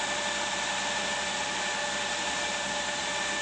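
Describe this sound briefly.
Tractor engine and a grain cart's auger drive running steadily, with several steady whining tones over the engine noise.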